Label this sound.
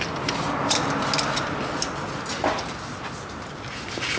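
ratchet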